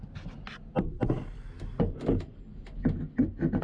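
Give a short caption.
A new spin-on fuel filter water separator being turned by hand onto its mounting head, giving irregular clicks, taps and light scraping as the canister turns and knocks against the bracket and hose.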